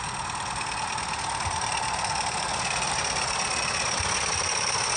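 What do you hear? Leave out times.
Hugh Saunders "Jubilee" 0-4-0T, a small meths-fired live-steam garden-railway locomotive, running along the track with its coaches in tow.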